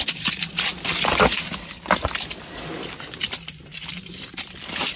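Scattered light clicks, scuffs and crinkles from handling a caught trout on bare ice, with a dull knock about a second in.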